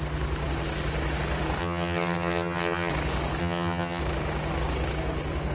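A Bell 47 Sioux and a Westland Scout helicopter hovering low together: the steady, fast chop of their rotors over the drone of their engines.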